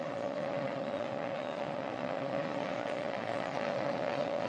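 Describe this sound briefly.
John Deere combine harvester running steadily as it harvests standing corn, a constant mechanical noise with an even hum that does not change.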